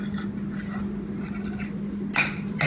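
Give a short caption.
A metal spoon clinking against a ceramic bowl: a few separate sharp clinks.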